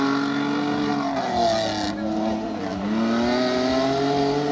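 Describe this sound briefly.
Off-road race vehicle's engine running under load.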